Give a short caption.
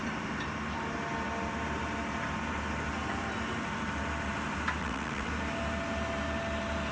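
Hyundai 140 long-reach excavator's diesel engine running steadily, with a couple of brief clicks.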